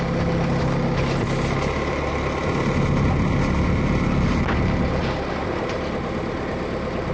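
Engine of an all-terrain vehicle idling steadily while stopped, with a single sharp click about four and a half seconds in.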